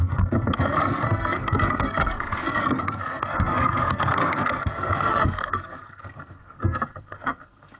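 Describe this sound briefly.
Plastic kayak hull scraping and rattling over gravel as it is dragged ashore, in two long stretches with a pause and a single knock in between.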